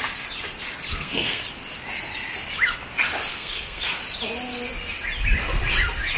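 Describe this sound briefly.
Short hand-held bundle broom sweeping a bare dirt yard in brief scratchy strokes, with birds chirping now and then.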